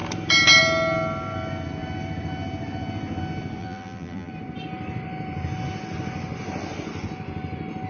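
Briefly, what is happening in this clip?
Level-crossing warning alarm sounding steadily over queued, idling motorcycles and traffic.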